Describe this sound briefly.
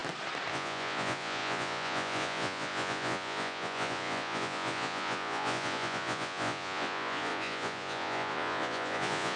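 Aerial fireworks going off in a rapid, continuous barrage.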